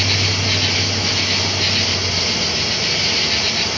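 Steady high-pitched hiss of night-time background noise, with a low hum underneath that stops about two and a half seconds in.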